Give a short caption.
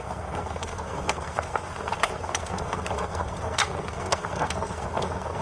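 Fire in a fireplace crackling, with frequent sharp pops and snaps over a steady hiss.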